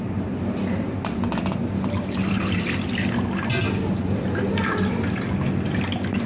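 Wooden spatula stirring and pressing watered-down yogurt through a plastic sieve: wet scraping and sloshing, with the strained curd dripping and trickling into the pot below.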